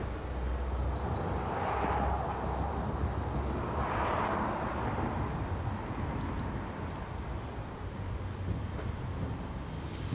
Parking przed dworcem, Kilinskiego, Lodz Fabryczna
17 November 2011